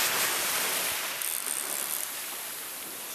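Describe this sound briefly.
Small waves washing up onto a sandy beach and drawing back.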